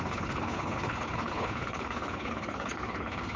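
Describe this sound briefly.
Engine idling steadily with an even, unchanging rumble.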